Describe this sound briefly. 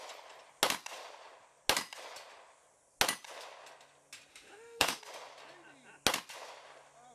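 Gunshots from a firearm during a timed 3-gun stage.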